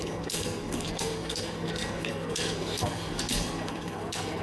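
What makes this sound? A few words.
clicks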